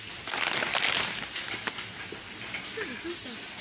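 A plastic potato-chip bag crinkling loudly as it is grabbed and handled, in a burst of rustles from about half a second to just over a second in, then fainter rustling.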